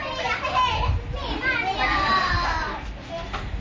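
Children's voices in the background, high and gliding up and down as they play and call out.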